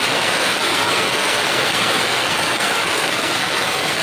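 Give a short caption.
Steady rushing of running water.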